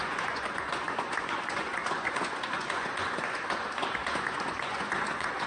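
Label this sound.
applause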